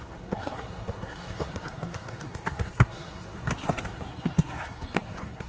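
Hoofbeats of an Oldenburg sport horse cantering on sand arena footing: dull, irregular thuds that grow louder and more frequent from about halfway in as the horse passes close by.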